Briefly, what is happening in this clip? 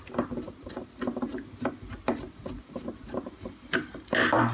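Phillips screwdriver backing small screws out of a plastic robot body: a run of quick, sharp clicks and ticks as the tip catches and turns in the screw heads.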